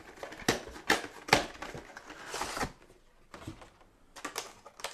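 Cardboard collection box being opened by hand: the outer sleeve slid off and the clear plastic card tray lifted out. There are several sharp taps and knocks in the first two seconds, a brief rustle of cardboard sliding, then a few small plastic clicks.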